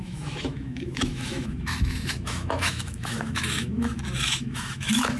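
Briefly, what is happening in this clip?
Scissors snipping through a bundle of cotton thread wound on a cardboard strip, amid light rustling and handling of thread and card. A scatter of short sharp snips and clicks.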